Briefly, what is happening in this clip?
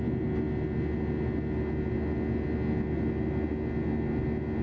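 Cabin noise of a Boeing 737-800 climbing after takeoff, heard from a seat over the wing: its CFM56-7B jet engines and the airflow make a steady drone, several even tones over a low rumble.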